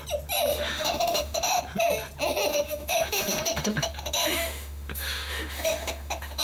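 A baby laughing hard in quick repeated bursts, one after another.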